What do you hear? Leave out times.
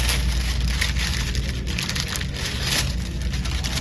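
Paper wrapper of a sterile glove packet being opened and unfolded by hand: crinkling, rustling paper with many quick crackles throughout.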